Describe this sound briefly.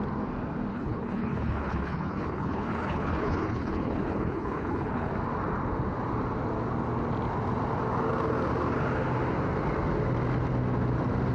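Steady rush of wind and road noise on a bicycle-mounted action camera riding downhill, with motor traffic running alongside.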